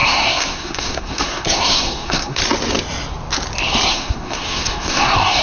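Hand trowel scraping and stirring through a potting mix of manure, ericaceous soil, peat and compost in a flexible plastic tub. The scrapes come one after another, about once a second at uneven intervals, with a few small knocks.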